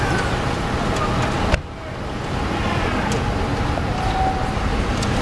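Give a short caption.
Street traffic with tyres hissing on wet pavement and faint distant voices.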